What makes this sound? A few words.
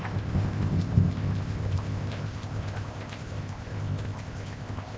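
rain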